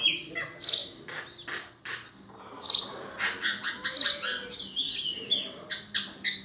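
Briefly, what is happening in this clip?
Common myna (brown myna) calling in a varied, rambling run of chirps, whistles and harsh squawks.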